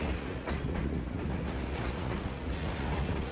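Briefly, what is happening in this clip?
Refrigerated boxcars of a freight train rolling past at close range: a steady rumble of steel wheels on rail, with repeated clacks over the rail joints and brief high squeals from the wheels.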